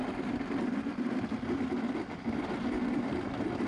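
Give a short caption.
Summer toboggan sled running down a stainless-steel chute: a steady, loud rumble of the sled on the metal track.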